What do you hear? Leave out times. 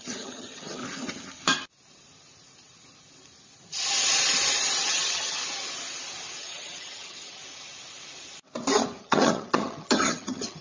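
Steel ladle stirring and scraping spice masala around a metal cooking pot, in repeated scrapes and clicks against the pot.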